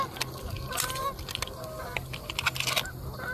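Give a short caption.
Birds calling in short, repeated notes across the water.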